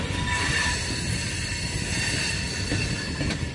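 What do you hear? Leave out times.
Loaded center-beam flatcars of a freight train rolling past, a steady low rumble of steel wheels on rail. High-pitched wheel squeal swells and fades several times.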